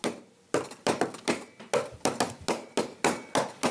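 Hand claps in a quick, slightly uneven rhythm, about four a second, during a break in the singing.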